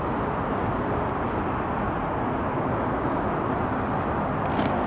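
Steady hum of distant city traffic, with a short faint rustle near the end.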